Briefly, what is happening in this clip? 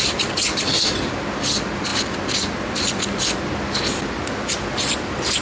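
Irregular small plastic clicks and scrapes from a Boya BY-M1 lavalier microphone's battery housing being handled as a button battery is fitted.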